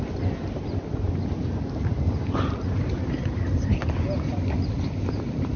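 Outdoor ambience: a steady low rumble with scattered light clicks and taps, and faint voices of people in the distance.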